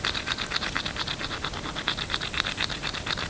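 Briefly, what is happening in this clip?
Steady, rapid scratching of a hand tool worked over a hard surface.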